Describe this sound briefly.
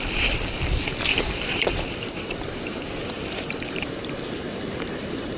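Small spinning reel ticking faintly in spells as it is wound in against a hooked pike on an ultralight rod, over a steady hiss.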